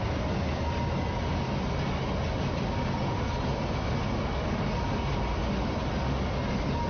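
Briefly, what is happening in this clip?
Tail end of a ballast train rumbling past a railway level crossing.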